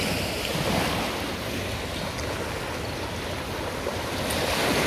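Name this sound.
ocean waves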